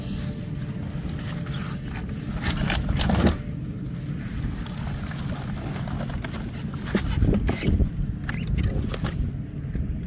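A burlap sack of bait fish (mackerel and jacksmelt) being emptied into a plastic cooler: the sack rustles and scrapes, and fish slide and thud into the bin. The sharpest knock comes about three and a half seconds in and a cluster of knocks follows around eight seconds, over a steady low rumble.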